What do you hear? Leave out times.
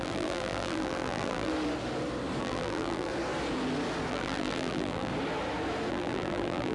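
Several dirt late model race cars' V8 engines running hard as the cars race around the dirt oval, their pitch rising and falling as they power through the turns and down the straights. Loud and continuous.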